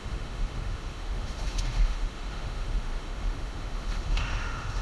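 Creek water running, heard as a low, muffled rumble through an action camera's housing, with a couple of brief splashy or rustling sounds.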